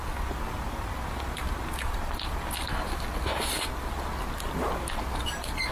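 Eating sounds of a person chewing bites of a bun soaked in melted chocolate, with scattered sharp mouth clicks and a few short noisy bursts.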